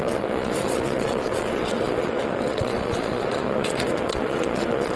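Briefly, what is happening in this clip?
Stiff coloured paper being folded and creased by hand: soft rustling with a few short crinkle clicks over steady background noise.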